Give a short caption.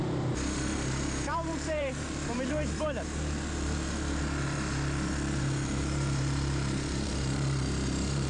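Quad bike (ATV) engine running under way.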